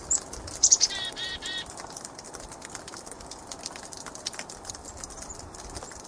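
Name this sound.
chickadee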